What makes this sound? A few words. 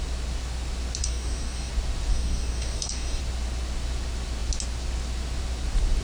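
computer mouse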